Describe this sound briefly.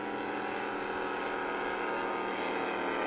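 Offshore racing powerboat's engines passing by.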